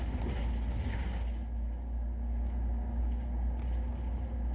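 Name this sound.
bus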